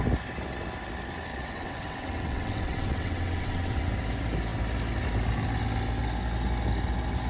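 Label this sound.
tractor engine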